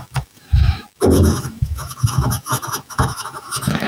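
A pen writing on paper: faint, short, irregular scratches of the pen strokes as a word is written.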